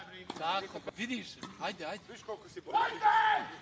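Men talking excitedly, with one loud drawn-out shout about three seconds in. A few sharp knocks are heard between the words.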